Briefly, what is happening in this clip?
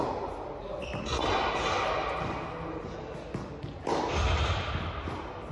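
Tennis balls being struck by rackets and bouncing on the court during a rally.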